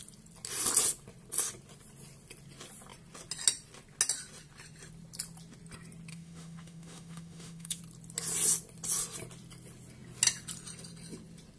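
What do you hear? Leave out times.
Metal fork scraping and clinking on a ceramic plate in irregular strokes, with a few longer scrapes, along with close chewing and the crunch of toasted bread. A faint steady low hum runs underneath.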